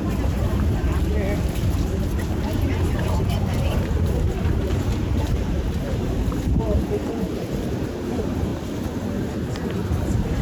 Soundscapes > Urban
Cars Recorded on August 31st at the RoosRoast cafe on Rosewood St, Ann Arbor, MI. Recorded on iPhone 13 mini. Dog leashes audible at various points.
cafe, conversation, dogs